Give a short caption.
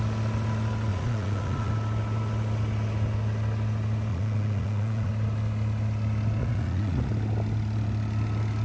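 Tractor engine running at a steady speed, powering a peanut thresher that is threshing peanut vines, with a steady higher whine over the low engine hum.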